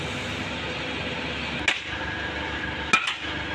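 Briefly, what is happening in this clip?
A long iron bar striking the steel frame of a tipped sugar cane trailer: four sharp metallic clanks in two pairs, over a steady drone of machinery.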